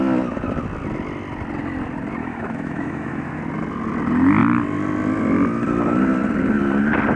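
Yamaha YZ250 two-stroke dirt bike engine revving up and down under riding load. About four and a half seconds in, it climbs and then holds a higher steady pitch.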